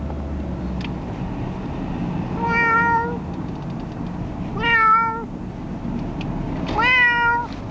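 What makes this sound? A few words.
cat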